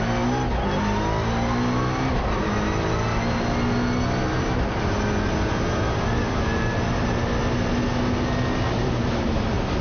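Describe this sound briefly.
Lancer Evo 5 race car's turbocharged four-cylinder engine at full throttle, heard from inside the cabin, climbing in pitch and dropping back at quick paddle-shifted upshifts through the sequential gearbox.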